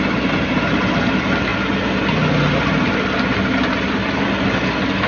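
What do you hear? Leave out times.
Kobelco SK200 excavator's diesel engine running steadily under hydraulic load while it digs and swings.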